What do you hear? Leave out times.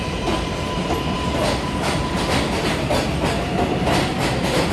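R142A New York City subway train pulling out of an elevated station. Its motors give a rising whine as it starts off.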